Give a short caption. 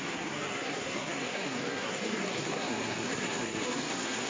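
Fast mountain river rushing below a footbridge, a steady loud noise of churning water mixed with wind on the microphone.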